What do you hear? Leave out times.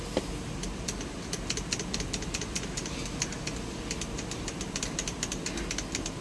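Hyundai Grand Starex's turbodiesel engine idling: a steady low hum with a fast, irregular ticking over it.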